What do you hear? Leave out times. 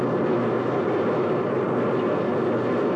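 Metal lathe running steadily while a 2-inch, 82-degree countersink bit cuts a countersink into a one-inch-thick steel plate. It is an even, unbroken machining noise.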